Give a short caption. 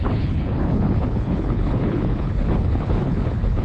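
Wind rushing over the microphone in the open back of a moving pickup-truck taxi, with the truck's road and engine noise underneath, steady throughout.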